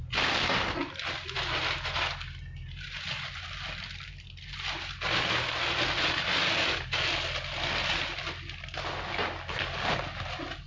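Rustling and crinkling of a nylon duffel bag and a plastic carrier bag being handled while clothes are packed into the bag, in irregular bursts.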